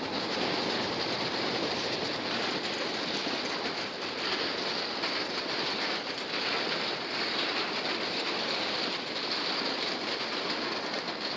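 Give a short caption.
Empty grain hopper wagons of a metre-gauge freight train rolling past: a steady, dense rush of wheels on rail with fine rattles throughout.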